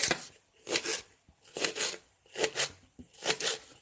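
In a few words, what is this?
utensil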